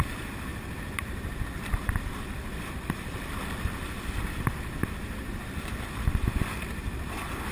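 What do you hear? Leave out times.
Water slapping and splashing against a small sailboat's hull as it moves through light chop: a steady quiet wash broken by clusters of sharp splashes.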